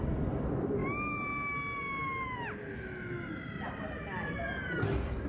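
Haunted Mansion stretching-room scare effect through the ride's speakers: a low rumble of thunder, then a high scream held for about a second and a half that drops away sharply, trailing into a second falling cry, and a crash near the end.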